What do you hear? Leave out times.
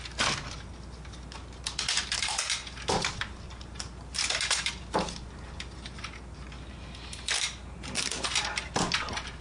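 Shipping tape being peeled off a new Kyocera FS-4200/4300 fusing unit, crackling in several short pulls, with clicks and knocks from the plastic fuser housing being turned in the hands.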